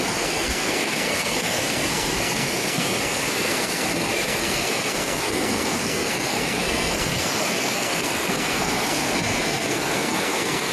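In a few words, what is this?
stream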